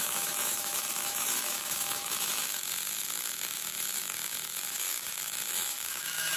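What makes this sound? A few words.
MIG welder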